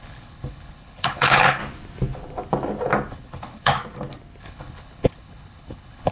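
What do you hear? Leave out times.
Craft supplies being handled: a few separate knocks, clicks and rustles.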